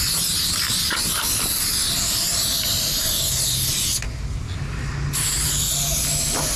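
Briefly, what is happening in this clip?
Aerosol spray-paint can hissing in long bursts, broken by short pauses between strokes, with a few light clicks and knocks.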